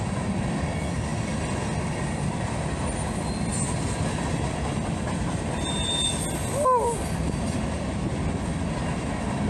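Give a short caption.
Freight cars of a mixed freight train rolling past with a steady rumble of wheels on rail.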